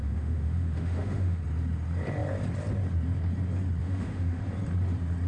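Small motorcycle engine running steadily under a rider and a passenger.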